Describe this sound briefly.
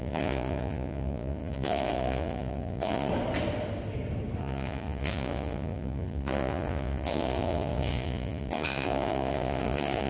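Padel rally.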